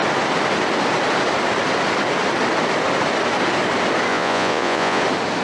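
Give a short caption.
Rushing river water tumbling over rocks: a steady, even roar of rapids.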